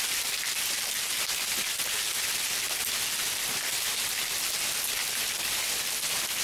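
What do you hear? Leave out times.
Steady rain falling on shrubs and leaf-covered ground: an even hiss with scattered sharp ticks of single drops striking close by.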